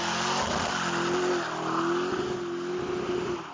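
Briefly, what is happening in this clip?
Muscle car V8 held at high revs during a burnout, the engine note wavering over the hiss and squeal of spinning tyres.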